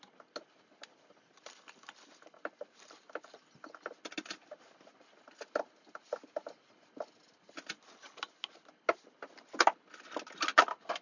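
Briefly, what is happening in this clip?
A metal cake spatula spreading whipped cream over a sponge cake: soft scrapes and squelches broken by irregular clicks and taps.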